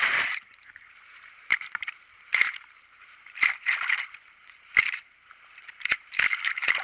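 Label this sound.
river water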